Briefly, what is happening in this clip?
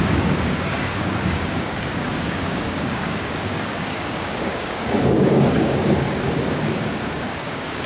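Rain falling steadily during a thunderstorm, with several rumbles of thunder rolling in and out.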